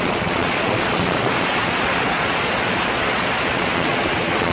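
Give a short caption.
A long Diwali firecracker string (ladi) going off.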